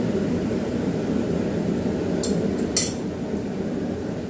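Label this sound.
tongs on anvil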